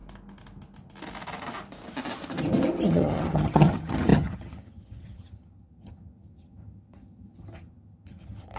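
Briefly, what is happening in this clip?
Cardboard and polystyrene foam packaging handled while unboxing an appliance: irregular rustling, scraping and light knocks.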